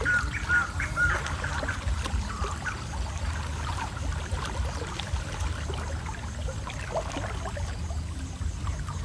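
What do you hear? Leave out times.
Water sloshing as a person wades through a river pushing a large metal basin.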